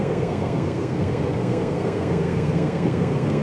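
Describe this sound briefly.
Three-phase exhaust fan running at high speed in its ductwork: a steady, noisy rush of air with a low hum underneath.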